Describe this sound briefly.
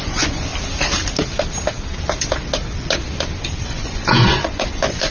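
Scattered light clicks and taps of kitchen utensils while the chicken marinade is being mixed.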